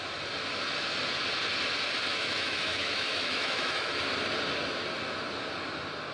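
A rushing, whooshing noise from the performance's recorded soundtrack, swelling for about three seconds and then slowly fading away, with no tune or voice in it.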